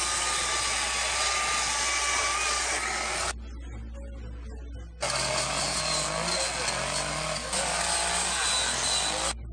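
Small chainsaw running at full throttle, carving into a wooden sculpture. After a short quieter break, an angle grinder with a disc runs against wood, grinding and shaping it.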